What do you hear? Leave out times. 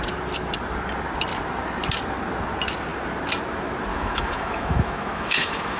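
Cobra pistol crossbow being handled, cocked and shot: a run of sharp clicks and snaps.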